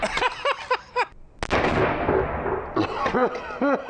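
A car airbag's pyrotechnic inflator is set off electrically and fires with a single sharp bang about one and a half seconds in, with a short smear of echo after it. Excited laughter runs before and after the bang.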